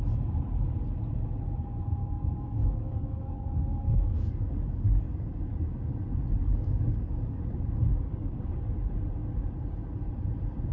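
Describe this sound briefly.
Steady road and engine rumble inside a moving car's cabin, picked up by a phone on the dashboard.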